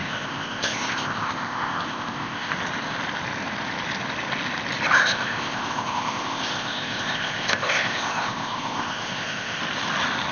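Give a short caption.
Chicken and potato curry frying in a pan on a portable gas stove: a steady hiss, with a metal spatula scraping and clinking against the pan a few times as it is stirred.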